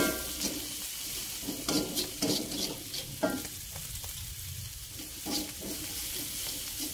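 Onion, garlic and chillies sizzling in hot oil in a metal wok while a metal spatula stirs them, with several sharp scrapes and clinks of the spatula on the wok, a few of them ringing briefly.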